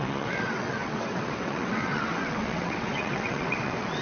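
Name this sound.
bird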